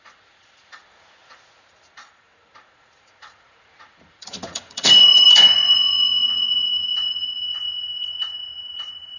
Clocking In Machine (1920)
This is the sound of a factory clocking in machine from 1920.
clock, industrial